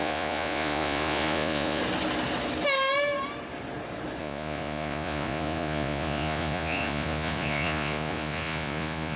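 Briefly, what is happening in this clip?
A train passing.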